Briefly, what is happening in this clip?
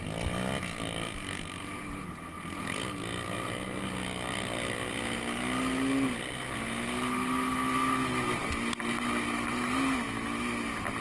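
Sport quad (ATV) engine running under way, its pitch rising and falling as the throttle is worked. Other riders' engines may also be in the mix.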